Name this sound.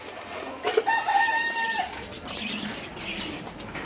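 goat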